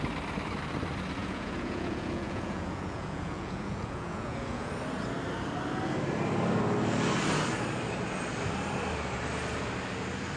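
Steady road-traffic noise on a snowy street, with a vehicle passing close and growing loudest about two-thirds of the way through.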